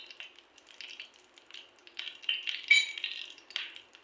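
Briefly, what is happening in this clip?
Mustard seeds spluttering in hot oil in a nonstick pan, the first step of a South Indian tempering.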